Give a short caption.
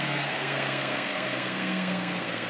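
Turbocharged Volkswagen Golf Mk4 engine on a chassis dynamometer, driving the rollers.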